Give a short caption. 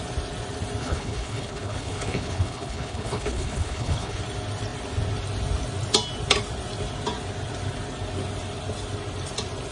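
Metal tongs clinking against a stainless steel pot and a wire strainer while lifting blanched vegetables out of simmering water, over a steady bubbling hiss.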